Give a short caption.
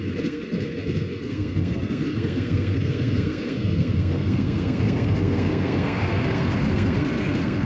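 A Korail diesel locomotive pulling a Saemaeul passenger train away from the station and passing close by.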